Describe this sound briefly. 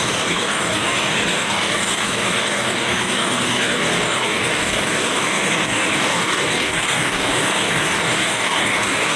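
Small stationary engine running steadily at a constant speed.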